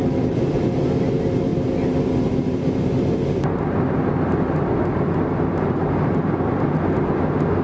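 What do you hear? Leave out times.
Cabin noise inside a Boeing 717-200 in flight: a steady rush of air with the drone of its rear-mounted Rolls-Royce BR715 turbofans and several steady hum tones.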